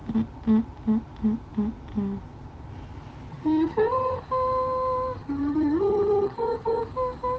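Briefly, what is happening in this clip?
A young woman humming a tune with closed lips.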